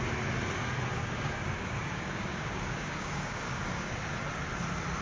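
Road traffic on a city street: a steady rumble and hiss of passing vehicles and motorbikes.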